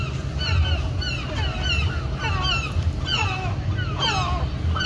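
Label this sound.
seagull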